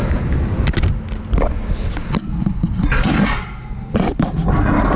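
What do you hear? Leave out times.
Handling noise on a handheld action camera.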